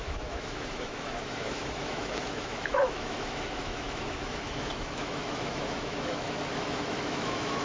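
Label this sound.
dog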